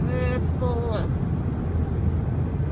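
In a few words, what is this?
car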